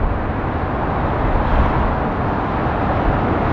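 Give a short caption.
Jet engine roar of a Delta Boeing 767-300ER on landing. It runs steadily through the flare.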